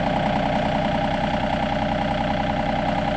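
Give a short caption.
John Deere compact tractor's engine running steadily at low speed, close by, with an even rhythmic beat.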